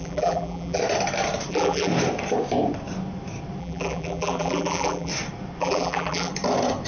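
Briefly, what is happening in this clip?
Scissors cutting through thin cereal-box cardboard: rapid runs of short snips, in about four runs with brief pauses between.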